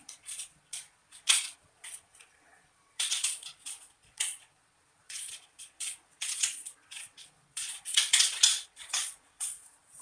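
Kittens batting a small plastic toy car across ceramic floor tiles: irregular clicks, clatters and scrapes of the toy and claws on the tiles. The clicks come in bursts, the loudest about a second in and near the end.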